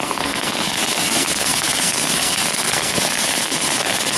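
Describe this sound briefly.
BP30S Glow Party stick fountains, several pushed into the ground and burning at once, giving off a steady hissing and crackling as they spray sparks.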